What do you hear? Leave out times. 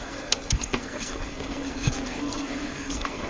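Mountain bike riding fast down a dirt singletrack: tyres running over the dirt, with frequent clicks and rattles from the bike over the bumps.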